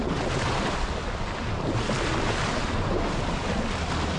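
Surf washing onto a beach in repeated swells, with wind buffeting the microphone in a constant low rumble.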